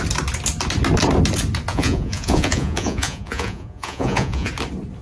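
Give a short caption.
A Shiba Inu puppy's claws tapping and scratching rapidly against a clear plastic pen panel.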